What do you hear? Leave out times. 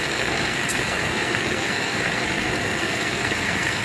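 Diesel engine of an Escorts TRX 2319 pick-and-carry crane running steadily.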